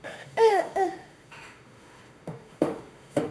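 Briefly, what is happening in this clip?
Toddler babbling in a string of short, high-pitched rising and falling sounds, laughing at times.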